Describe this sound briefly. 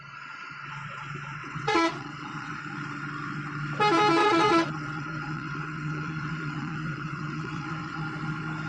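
A bus's horn blows over the steady running of the bus in the cab.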